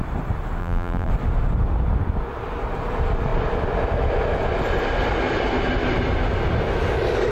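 Rail Feeding diesel locomotive, an ex-DR V100-type, passing close by on its own with no wagons. A low rumble from the wheels and track comes first, then a steady engine drone that grows stronger over the second half as the locomotive draws level.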